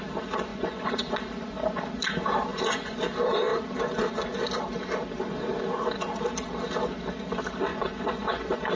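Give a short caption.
Close-up wet chewing and lip-smacking of soft, fatty meat.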